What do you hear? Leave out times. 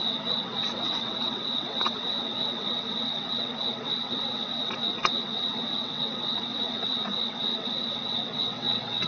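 Crickets chirping at night: one steady, high, rapidly pulsing trill that never breaks, with a few faint clicks scattered through it.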